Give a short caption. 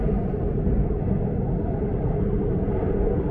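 Seoul subway train running: a steady low rumble of wheels on the track.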